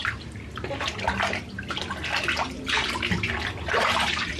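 Water splashing and dripping in a baby's bath basin as a wet washcloth is worked in it and wiped over the baby's face, in irregular bursts, loudest about four seconds in.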